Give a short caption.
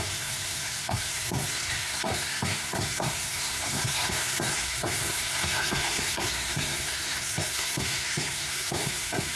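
Mushrooms, parsnip and onion sizzling steadily in a frying pan.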